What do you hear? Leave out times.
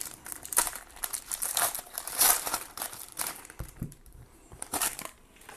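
Foil wrapper of a trading-card pack being torn open and crinkled by hand.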